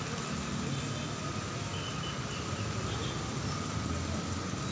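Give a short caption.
Heavy rain and road traffic on a wet city street: a steady rushing wash of rain and tyres on wet pavement, with vehicle engines rumbling underneath.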